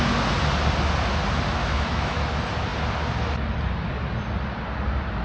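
Road traffic noise: a steady rush of tyres and engine from a passing car that slowly fades.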